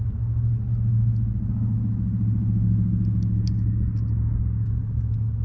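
Steady low motor hum, even in pitch, with a few faint light clicks of a small plastic toy being handled.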